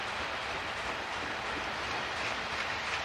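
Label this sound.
freight train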